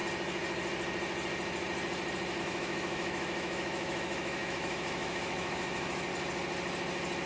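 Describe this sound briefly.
CNC stone router running, with a steady electric whine and hum from its machinery.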